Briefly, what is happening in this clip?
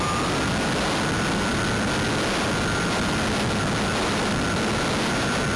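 Wind buffeting a small onboard camera microphone with a loud, steady rush, over the thin whine of a Himax brushless outrunner electric motor.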